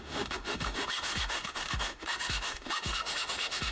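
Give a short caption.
Hand backsaw cutting into a wooden board in quick, even push-and-pull strokes, each stroke a dry rasp of the teeth through the wood.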